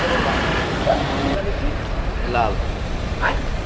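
Steady outdoor background noise, like distant traffic or machinery, with a few brief snatches of people's voices.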